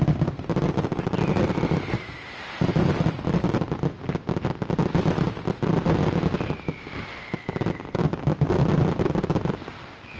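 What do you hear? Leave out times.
Fireworks display going off continuously: a dense run of bangs and crackling from shells, mines and comets, with several short whistles falling in pitch over it.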